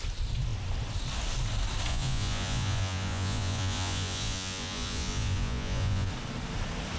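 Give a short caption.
Garden hose spray nozzle rinsing a car: a steady hiss of water spraying onto the windshield and bodywork, with uneven wind rumble on the microphone underneath.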